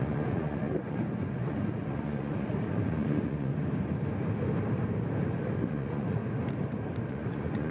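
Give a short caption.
NS intercity trains hauled by TRAXX electric locomotives running along the platform tracks.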